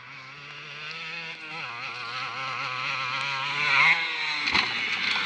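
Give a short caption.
Dirt bike engine revving repeatedly, its pitch rising and falling with the throttle and gear changes, growing louder as the bike comes closer and loudest as it rides past.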